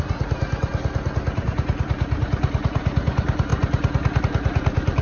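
Engine of a wooden river boat running steadily: an even, fast low pulse of about ten beats a second.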